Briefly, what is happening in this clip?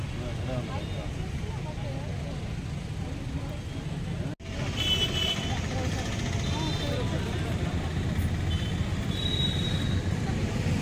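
Busy street ambience.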